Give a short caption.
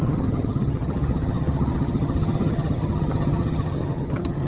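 Dirt bike engine running under throttle, its pitch rising and falling as the bike is ridden.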